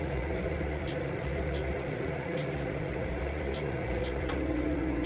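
Microwave oven running: a steady electrical hum with a rumbling low end and a few faint clicks. About three-quarters of the way in, a click comes and a new steady low tone joins the hum.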